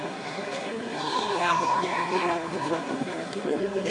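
Background chatter of people's voices, with a high, wavering voice for about a second and a half in the middle.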